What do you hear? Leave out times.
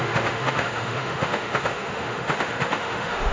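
A train passing on the tracks.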